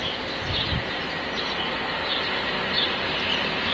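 Small birds chirping in short repeated calls over a steady outdoor hiss, with a brief low thump about a second in. The faint rumble of an approaching diesel multiple-unit train slowly grows louder toward the end.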